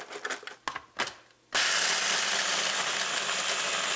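Vanilla wafers clattering out of their crinkly packet into a food processor bowl, then a little under two seconds in the small electric food processor starts and runs steadily, grinding the wafers into fine crumbs.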